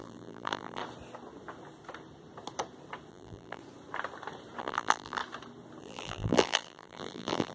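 Scattered clicks and knocks from handling as a hand-held camera is carried and swung through rooms, getting busier and louder in the second half, with a heavier thump a little before the end.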